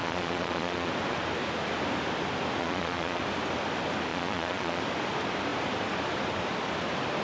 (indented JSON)
{
  "title": "Entrevaux, Frankreich - Pigeonnier, Entrevaux, Alpes-de-Haute-Provence - Early morning ambience, sound of the river Var",
  "date": "2014-08-19 06:00:00",
  "description": "Pigeonnier, Entrevaux, Alpes-de-Haute-Provence - Early morning ambience, sound of the river Var.\n[Hi-MD-recorder Sony MZ-NH900, Beyerdynamic MCE 82]",
  "latitude": "43.95",
  "longitude": "6.82",
  "altitude": "505",
  "timezone": "Europe/Paris"
}